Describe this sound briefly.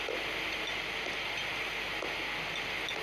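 Boots stamping on the ground in a ceremonial high-step march.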